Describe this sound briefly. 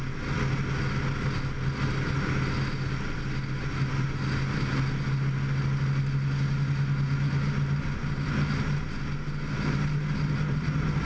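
Vehicle engine running steadily at road speed, heard through the hood it is mounted on, with a steady hum over wind and road noise.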